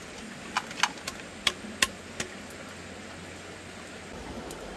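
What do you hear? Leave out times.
Irregular sharp taps and clicks of a bamboo tube knocking against a metal frying pan as palm grubs are tipped out of it.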